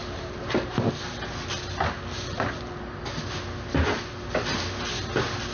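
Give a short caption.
Scattered knocks and clatters of objects being handled, about seven sharp ones at uneven intervals, over a steady machine hum.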